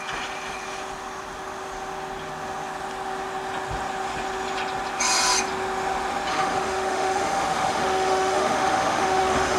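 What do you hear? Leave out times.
Sleeper express train, an electric locomotive hauling blue-train sleeping cars, rolling slowly into the station and growing steadily louder as it nears and passes. Steady high squealing tones ride over the grinding of wheels and brakes.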